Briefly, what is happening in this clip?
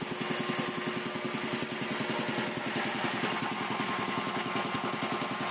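Quincy QR 325 reciprocating air-compressor pump, belt-driven by a 5 hp single-phase GE electric motor, running steadily with a rapid, even pulsing as it builds tank pressure.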